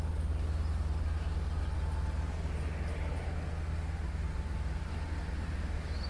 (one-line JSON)
{"title": "Lupane, Zimbabwe - morning sounds at CoCont...", "date": "2018-10-14 07:55:00", "description": "...we are at CoCont (Cont's place) somewhere in the Lupane bushland... the road between Bulawayo and Vic Falls is near by and a passing car or bus is heard occasionally... Sunday morning...", "latitude": "-18.90", "longitude": "27.73", "altitude": "1000", "timezone": "Africa/Harare"}